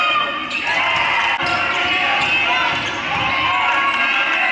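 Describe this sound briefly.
Indoor basketball game sound in a gymnasium: a ball bouncing on the hardwood floor, sneakers squeaking, and players' and spectators' voices ringing in the hall.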